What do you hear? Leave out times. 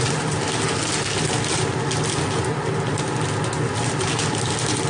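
Vegetable-and-sausage broth simmering in a nonstick pot on a gas stove: a steady hiss dotted with many small pops and crackles, over a steady low hum, with a couple of sharper clicks.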